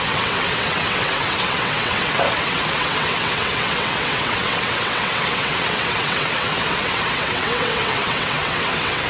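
Steady, even rushing hiss of falling water.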